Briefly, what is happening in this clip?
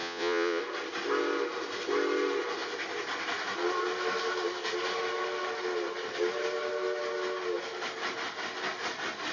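Coal-fired narrow-gauge steam locomotives running with rapid, steady exhaust beats and hiss.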